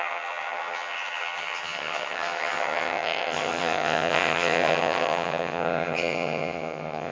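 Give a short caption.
Badminton doubles rally.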